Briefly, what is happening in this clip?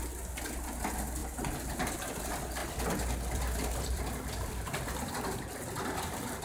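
Hail pelting a car's sheet-metal hood and roof and the surrounding grass and gravel: a steady hiss packed with many small, sharp ticks.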